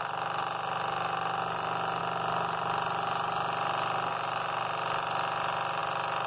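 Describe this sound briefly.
Scroll saw running with a non-reverse tooth blade, cutting through a thick block of cedar.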